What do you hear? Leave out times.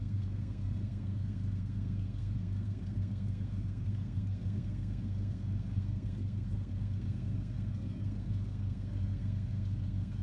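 Ford F100 pickup engine idling steadily with a low, even exhaust note.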